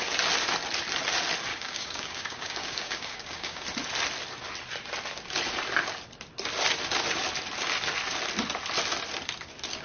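Clear plastic zip-lock bags of diamond painting drills crinkling as they are handled, pulled out of a larger plastic bag and set down, with a short lull about six and a half seconds in.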